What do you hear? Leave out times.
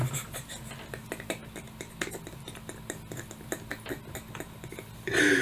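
A man laughing quietly and breathily into his hand.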